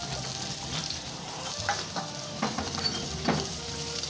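Lobster tail sizzling as it pan-fries in oil in a stainless steel frying pan, with a few sharp clicks of metal tongs against the pan in the second half, the loudest about three and a half seconds in.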